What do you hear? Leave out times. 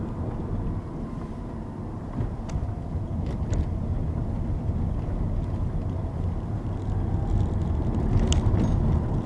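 Car engine and road noise heard from inside the cabin as the car pulls away from a stop.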